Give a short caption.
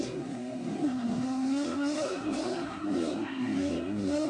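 Ford Mustang GT's 5.0 V8 revving hard through a burnout as the rear tyres spin and smoke.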